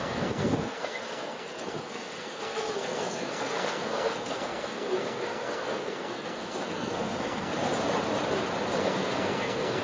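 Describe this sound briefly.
Departing freight train.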